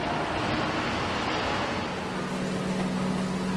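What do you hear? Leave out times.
Factory floor noise: a steady, even rushing hiss.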